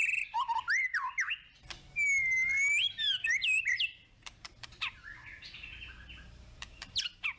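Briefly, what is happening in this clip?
White-rumped shama singing.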